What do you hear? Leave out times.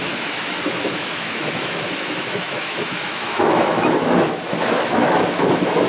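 Rain falling steadily.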